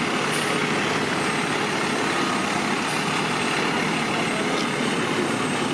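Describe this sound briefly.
Fire truck's diesel engine running steadily.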